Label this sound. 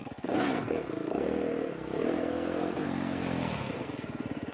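dirt bike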